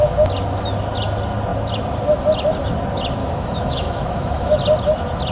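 Hoopoe calling its low 'oop-oop-oop': short series of two or three hoots, repeated about every two and a half seconds, with other small birds chirping high in the background.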